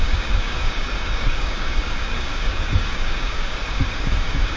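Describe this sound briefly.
Steady hiss with uneven low rumbling buffets, typical of wind on the microphone.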